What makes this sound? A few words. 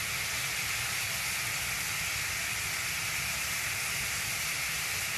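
hiss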